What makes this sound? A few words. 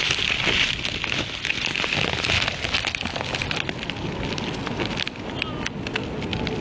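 wind noise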